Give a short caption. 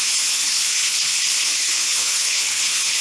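Raw ground beef sizzling in a hot nonstick skillet: a steady, even hiss.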